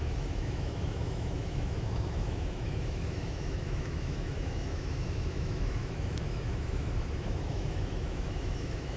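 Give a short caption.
Off-road vehicle's engine running steadily under load as it climbs a steep, rocky dirt track, with a dense low rumble of engine and tyres, heard from inside the cab.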